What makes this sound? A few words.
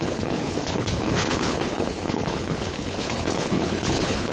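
fireworks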